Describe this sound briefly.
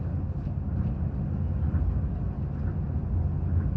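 Tokyo Monorail car running at speed, heard from inside the cabin: a steady low rumble from its running gear along the beam, with faint scattered clicks and rattles.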